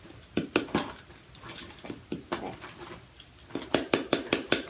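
Rubber ball of a paddleball toy bouncing off its wooden paddle, tapping it: scattered taps at first, then a quick, even run of about five taps a second near the end.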